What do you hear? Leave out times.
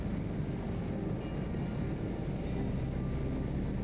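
Race car engine heard from the open cockpit at racing speed, revving up and dropping back repeatedly as it shifts through the gears, with a steady rush of wind and road noise.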